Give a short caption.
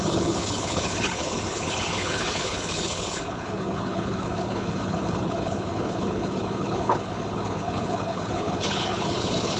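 Homemade circular saw bench ripping mahogany.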